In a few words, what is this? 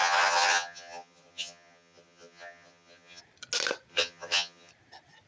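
pop tube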